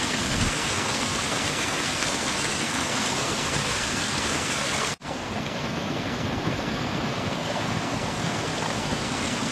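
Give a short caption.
Steady rushing water noise, even and unbroken.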